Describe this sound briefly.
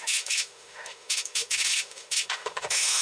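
Cordless drill boring a hole into the wall through a metal mounting bracket, run in short stop-start bursts of the trigger.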